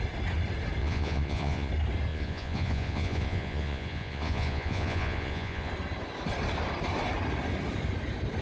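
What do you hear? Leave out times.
Freight wagons of a long container train rolling past, wheels clattering over rail joints.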